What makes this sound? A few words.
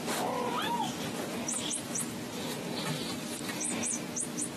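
cat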